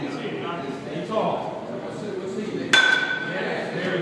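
A metal baseball bat striking a ball once, about three seconds in: a sharp crack followed by a high ringing ping that fades within about half a second. Voices murmur in the room before the hit.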